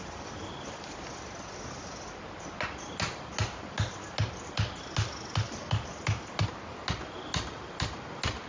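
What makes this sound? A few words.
bamboo strikes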